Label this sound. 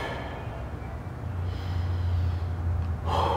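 breathing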